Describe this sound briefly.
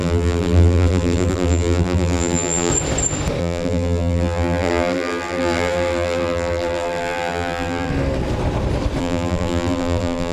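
Moped engine under way.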